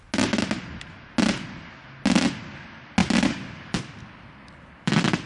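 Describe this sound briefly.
Daytime display fireworks by Senatore Fireworks.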